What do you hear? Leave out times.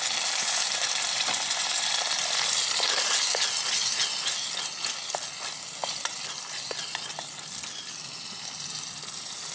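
Pot of tomato stew simmering and sizzling: a steady hiss with fine crackling that swells and eases a little.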